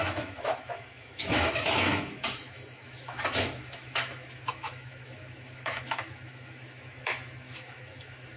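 Kitchen handling sounds: a brief clatter about a second in, then scattered light clicks and taps, including a fork against a plastic food-chopper bowl, over a low steady hum.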